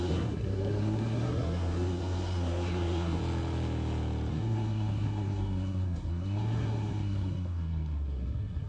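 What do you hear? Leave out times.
2006 Ducati Monster 620's air-cooled V-twin engine running under way, its pitch rising and falling several times as the throttle opens and closes.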